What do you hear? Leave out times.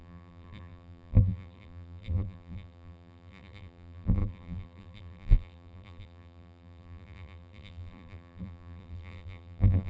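Rustling and footsteps through dry leaf litter and undergrowth, with a low rumble of wind and handling on a body-worn camera microphone and a few sharp knocks.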